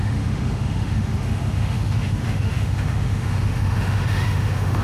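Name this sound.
RC car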